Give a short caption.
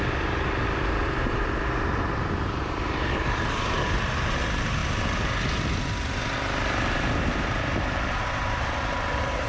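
Steady drone of engines running.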